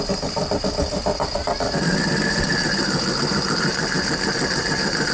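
Tiny battery-powered RC stunt car running inside a clear plastic ball: its small electric motor whirs as the ball rolls on a wooden tabletop. A few light knocks come just before one and a half seconds in, after which a higher, wavering whine joins the whir.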